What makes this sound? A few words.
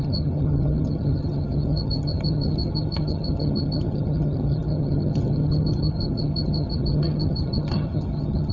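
insect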